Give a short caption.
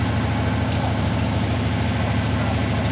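Large truck engine idling steadily: an even, low hum that does not change.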